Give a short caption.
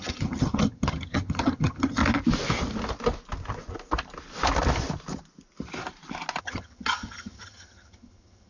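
Irregular handling sounds inside a small car cabin: clicks, rustling and light knocks as camping gear is picked up, moved and set down.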